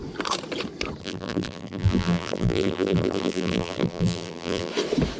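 Hard plastic handling: a plastic tub of small scent jars being moved and a snap-on plastic container lid pressed shut, giving an irregular string of sharp clicks and knocks with scraping between them.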